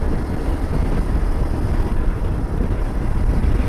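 Steady wind rumble on the rider's microphone while riding at speed on a Hero Xpulse 200 4V motorcycle, with the bike's single-cylinder engine running underneath.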